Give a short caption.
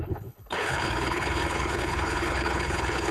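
Snowmobile engine being cranked over by its starter with the kill switch engaged, to push out the fuel in an engine its owners believe is flooded.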